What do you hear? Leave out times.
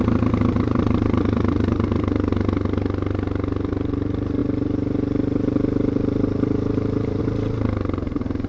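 Onboard sound of a 2002 BMW F 650 GS single-cylinder engine with a Scorpion slip-on exhaust, riding under way, its note changing in steps a few times as the throttle and gears change.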